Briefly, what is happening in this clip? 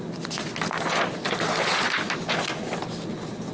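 Handwriting on a tablet touchscreen.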